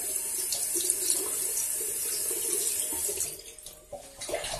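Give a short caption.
Mühle Rocca double-edge safety razor scraping through lathered stubble in quick short strokes.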